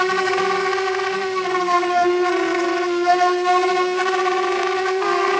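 Walkera Runner 250 quadcopter's motors and propellers whining steadily in flight, heard from on board, the pitch wavering slightly with throttle and briefly stepping up and back down about five seconds in.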